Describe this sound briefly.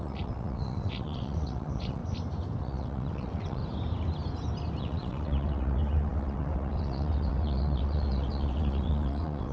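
Birds calling at dawn: ducks quacking and small birds chirping again and again over a steady rushing background.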